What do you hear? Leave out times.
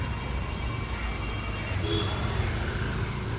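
Busy city street traffic: motorbikes and scooters riding past close by, with short horn toots over a steady traffic rumble.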